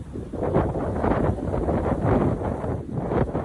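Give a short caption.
Strong gusty wind buffeting the microphone, a loud, uneven rumble that rises and falls with the gusts throughout.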